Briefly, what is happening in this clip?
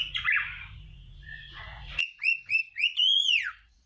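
Cockatiels whistling: series of short whistled notes and whistled phrases that rise and fall in pitch, broken by stretches of fast chattering warble. The sound stops and starts abruptly several times, with short silent gaps between bursts.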